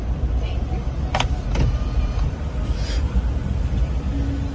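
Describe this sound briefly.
Car engine idling, heard as a steady low rumble inside the cabin.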